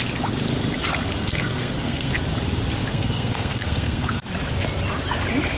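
A small engine running steadily, a low rumble with scattered light clicks, briefly cut off about four and a half seconds in.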